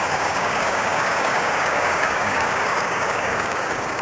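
Audience applauding: dense, steady clapping that eases slightly near the end.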